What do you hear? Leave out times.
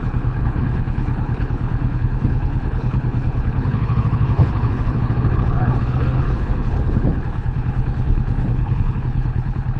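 Kawasaki Versys 650 motorcycle's parallel-twin engine running steadily as the bike is ridden at low speed.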